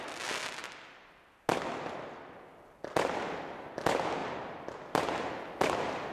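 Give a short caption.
Consumer firework battery, a 30-shot 'Titania' cake, firing.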